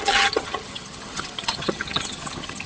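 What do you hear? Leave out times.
Cashew nuts sizzling and crackling as they drop into hot oil in a large wok.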